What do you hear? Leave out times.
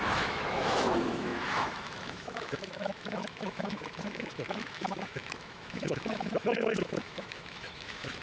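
Outdoor ride audio played back several times faster than real.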